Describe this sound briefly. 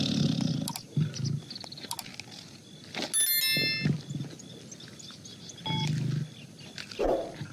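Tiger growling several times, with sharp clicks between the growls.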